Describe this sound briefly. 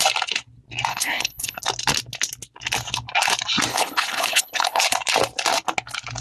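A foil card booster pack being torn open and crinkled by hand: repeated bursts of crackling and tearing, with short pauses between them.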